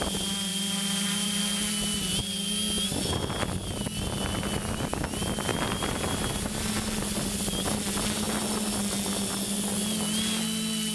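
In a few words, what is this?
drone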